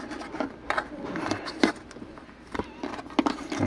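Hand tugging and pressing on a car's plastic rear interior trim panel, giving scattered small clicks, knocks and rubbing sounds as the panel is checked for movement.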